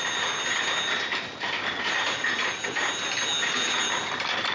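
Wheeled metal trolley rattling as it is pushed along a hard corridor floor, a steady clatter of small knocks with one sharper clack about four and a half seconds in.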